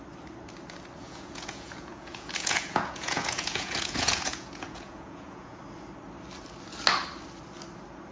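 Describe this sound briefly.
Clear plastic zip-lock packaging bags rustling and crinkling in short bursts as the dash cam's parts are handled and unpacked, over a steady low hum.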